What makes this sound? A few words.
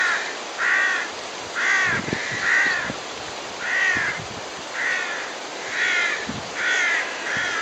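crow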